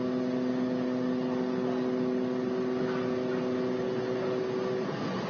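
A ship's horn sounding one long, steady blast that stops about five seconds in, over a steady rushing background noise.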